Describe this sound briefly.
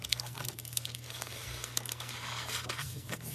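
Hardcover picture book being opened and its pages turned by hand: faint paper rustling with scattered light taps.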